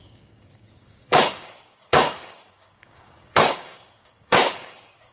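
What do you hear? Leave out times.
Four handgun shots fired at an uneven pace.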